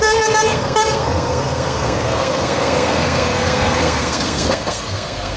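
A truck horn sounds twice about half a second in, a short blast and then a briefer one, over the steady running of a Scania lorry's diesel engine and tyres as the articulated lorry turns close by.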